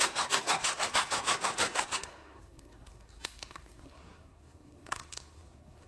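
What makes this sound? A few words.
bone saw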